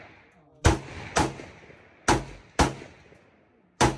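Gunshots at a shooting range: five shots, two pairs about half a second apart and then a single one near the end, each trailing off in an echo.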